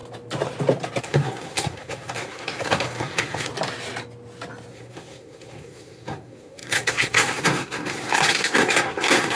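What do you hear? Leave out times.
Cardboard box and plastic packaging of a boxed vinyl figure being opened by hand.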